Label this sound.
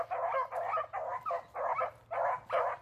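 beagle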